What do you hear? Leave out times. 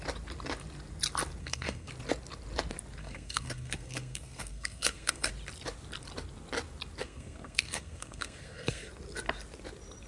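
A person chewing and crunching mouthfuls of spiced rice and spicy stir-fried shrimp close to the microphone: a dense, irregular run of sharp crunches and clicks.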